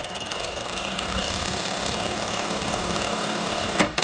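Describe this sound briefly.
Brother Z-8560A-431 direct-drive zigzag industrial sewing machine: two short beeps from its control panel.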